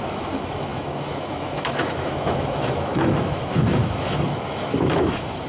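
Hollow knocks and thuds of a 16-foot Prospector canoe being swung up overhead and set back down on grass over and over, the hull and gunwales bumping as it is handled. There are about five separate thumps, the loudest about four and a half seconds in.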